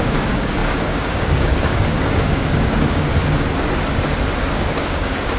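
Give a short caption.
Steady rain falling through a thunderstorm, with low rolling thunder.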